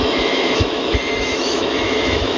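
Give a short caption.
Scale RC Mercedes-Benz Actros SLT heavy-haulage truck's sound module playing regular, evenly spaced reversing beeps over a steady simulated diesel engine hum. Two sharp clicks come late on.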